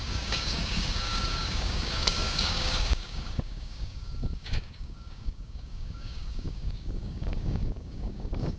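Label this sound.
reversing alarm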